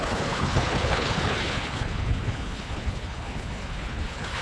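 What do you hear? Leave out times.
Sea surf breaking on a sandy beach, the wash swelling and fading as successive waves come in, with wind buffeting the microphone.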